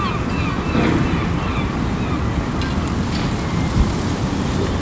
Binckhorst, L' Aia, Paesi Bassi - Bushes and seagulls singing
Bushes and seagulls having fun in the wind. No cars going by, and that is nice for this time. I used a Zoom H2n as recorder and microphone.
Nederland, European Union, 23 March 2013